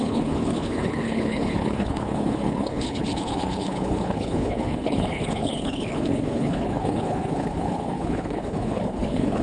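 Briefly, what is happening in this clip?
Go-kart engine running at racing pace, its note rising and falling as the kart accelerates out of corners and lifts into them. It is heard close up from a camera mounted on the kart, with a lot of vibration.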